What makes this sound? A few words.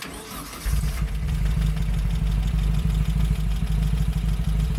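car engine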